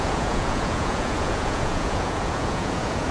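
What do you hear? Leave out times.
Forest ambience.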